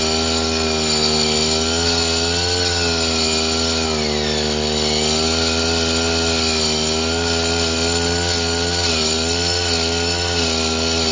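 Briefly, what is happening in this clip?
Brush cutter engine running continuously, driving a circular blade that rips thin wooden strips, its pitch sagging and recovering over and over as the wood loads the blade.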